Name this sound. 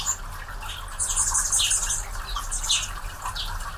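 hummingbird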